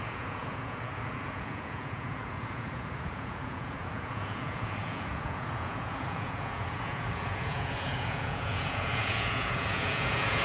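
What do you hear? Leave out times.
Twin-engine jet airliner on final approach with its landing gear down, passing low overhead.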